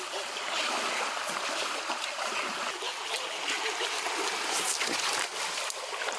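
River water rushing and splashing as a swimmer moves through it, a steady wash of water noise.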